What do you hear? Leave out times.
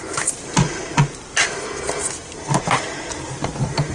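Scattered clicks and taps as an ink pad is dabbed onto a clear photopolymer stamp and the hinged clear plate of a Stamparatus stamp-positioning tool is handled.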